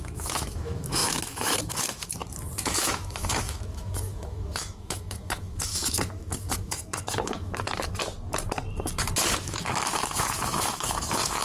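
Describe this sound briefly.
Paper crinkling and rustling as a handmade paper blind bag is handled.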